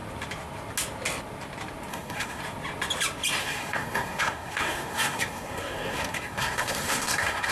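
Small sharp clicks and taps as a model glider's tail boom, with its aluminum sleeve and pushrods, is pushed into the fuselage pod, with scratchy rubbing of the parts near the end.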